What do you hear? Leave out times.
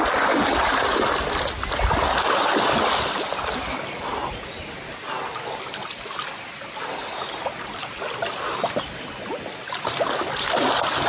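Water splashing and sloshing as a person dips into a cold river, in several bursts, over the steady flow of the river.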